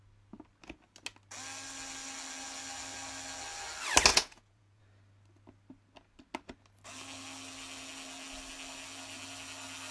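Small cordless electric screwdriver driving in two screws, each run a few seconds long with a steady whine and ending in a brief, louder burst. Light clicks of handling fall between the two runs.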